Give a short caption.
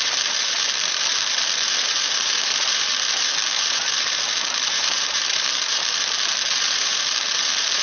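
Ground fountain firework spraying sparks with a steady, even hiss.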